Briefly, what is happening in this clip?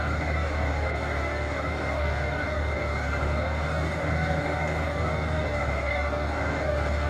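Fiatagri 100.90 tractor's six-cylinder diesel engine running steadily, heard close up from on board, while it drives the front loader lifting a round hay bale onto a stack.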